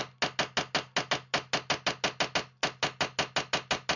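Kel-Tec Sub 2000 Gen 2 pistol-caliber carbine fitted with a muzzle brake, fired in rapid semi-automatic strings at about six shots a second.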